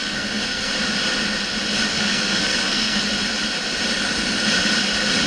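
Steady rush of wind and road noise from a BMW F 650 GS motorcycle riding at an even pace, with the engine as a low, unchanging drone underneath.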